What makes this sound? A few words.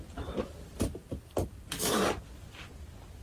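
birds and climber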